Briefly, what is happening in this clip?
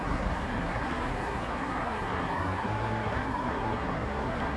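Road traffic on a busy city street: cars and other vehicles driving past, a steady mix of engines and tyre noise.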